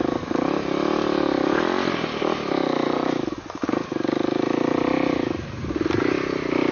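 Kawasaki KLX 300 dirt bike's single-cylinder four-stroke engine running through a Delkevic carbon slip-on exhaust while riding. The engine note dips and picks up again several times as the throttle is eased off and rolled back on.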